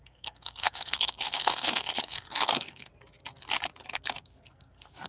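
Plastic cello-pack wrapper of a Panini Prizm basketball card pack crinkling and tearing as it is opened by hand, a dense run of irregular crackles that stops just before the end.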